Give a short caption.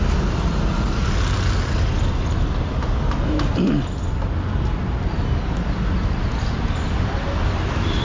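Steady road traffic: vehicles passing and engines running, a continuous low hum and rush.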